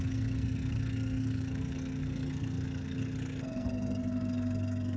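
Outrigger boat's engine running steadily under way, a loud, even drone. A steady higher whine joins about two-thirds of the way through.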